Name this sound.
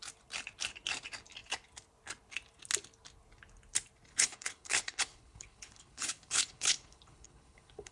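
fish scaling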